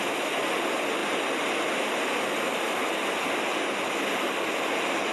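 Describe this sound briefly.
Iguazu Falls.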